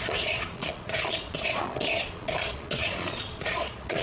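A spoon clinking and scraping against a bowl while mixing, a run of irregular light clicks and scrapes.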